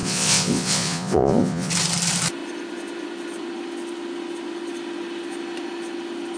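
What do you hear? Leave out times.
Kitchen work sounds with scattered clinks and knocks of utensils and metal bowls.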